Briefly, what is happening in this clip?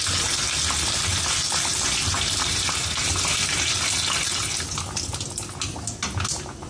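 Mustard seeds, fenugreek seeds and urad dal crackling and sizzling in hot mustard oil in a small tempering pan, with many sharp pops throughout.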